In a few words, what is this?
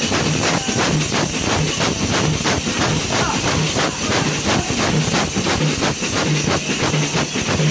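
drums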